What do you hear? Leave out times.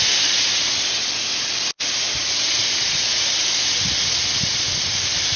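Birria tacos frying on a hot Blackstone flat-top griddle.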